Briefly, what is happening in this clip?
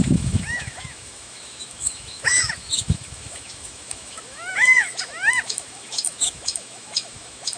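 Quail calling: short, arched, whistle-like notes repeated irregularly, sometimes in quick pairs, with faint high chirps of small birds.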